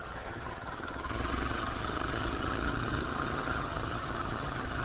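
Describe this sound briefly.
KTM Freeride 350 single-cylinder four-stroke trail bike engine running under way.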